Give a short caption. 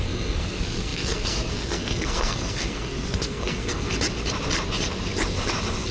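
Wind rumbling on the microphone of a GoPro strapped to a walking small child, with scattered light clicks and rustles from her steps and movement against the camera.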